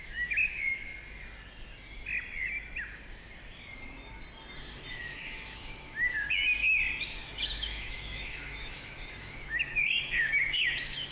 Innstraße, Innsbruck, Österreich - Tropical St. Nikolaus Bird a lot
vogelweide, waltherpark, st. Nikolaus, mariahilf, innsbruck, stadtpotentiale 2017, bird lab, mapping waltherpark realities, kulturverein vogelweide, morgenstimmung vogelgezwitscher, bird birds birds, tropical innsbruck
Innsbruck, Austria, 19 June